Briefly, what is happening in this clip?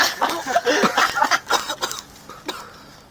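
Several young men's voices in bursts of shouting and laughing, with coughing, separated by short quiet gaps.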